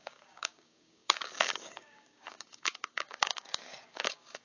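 Thin foil wrapper of a Kinder Surprise egg crinkling and tearing as fingers pick at it: an irregular run of sharp crackles, the loudest about one and a half seconds in and another cluster near the end.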